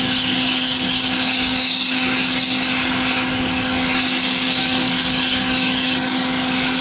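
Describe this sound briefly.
Hot air rework station running.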